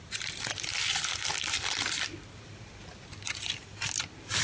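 Small plastic zip-lock bag of cacao nibs crinkling as it is handled, in about two seconds of crackling, then a pause and a few short rustles near the end.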